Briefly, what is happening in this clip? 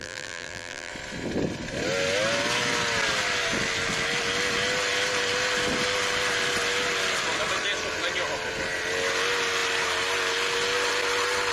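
A petrol brush cutter's engine revs up to a steady high speed, driving a cultivator attachment whose tines churn firm, dry soil.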